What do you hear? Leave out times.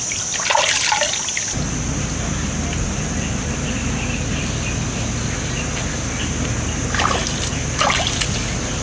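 Stream water splashing and sloshing as raw chicken pieces are rinsed by hand, in several short bursts of splashes with quieter trickling between.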